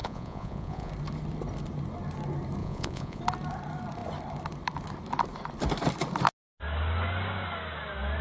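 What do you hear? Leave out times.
Car driving, heard from inside the cabin: a steady low engine and road hum with scattered light clicks and knocks.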